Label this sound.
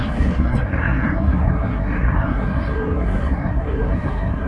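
crow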